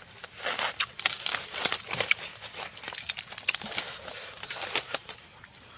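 Hands tearing and handling a roasted duck on a bed of leaves: irregular crackles and snaps of crisp skin and joints with rustling leaves, busiest in the first half and again about four and a half seconds in.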